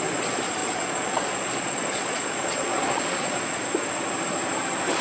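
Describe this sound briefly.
Steady insect chorus: a constant high whine over a dense hiss. A few short sharp ticks stand out over it.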